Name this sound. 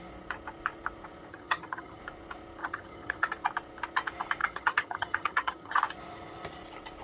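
radio case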